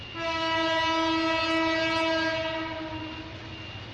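Train horn sounding one long blast of about three seconds that fades toward its end, then a second blast starting just before the end: a train whistling for a level crossing as it approaches.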